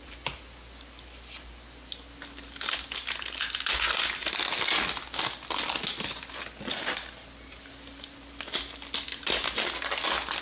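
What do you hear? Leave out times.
Foil trading-card packs being torn open and crinkled by hand, in repeated short bursts of crackling tearing with quiet pauses between.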